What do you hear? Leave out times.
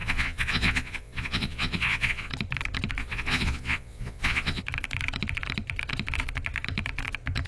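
Fast continuous typing on a KBDfans Tofu65 2.0 mechanical keyboard in top-mount configuration with a polycarbonate plate, lubed and filmed WuqueStudio WS Morandi linear switches and PBT keycaps, and no case foam.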